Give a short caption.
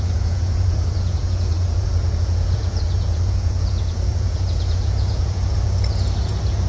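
Steady low outdoor rumble, with faint high chirps scattered through it.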